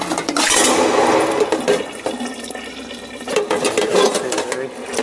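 Water running and splashing out at the bottom of a milk-tank wash unit as its level jug siphons empty after the wash, with a sharp knock about a second in.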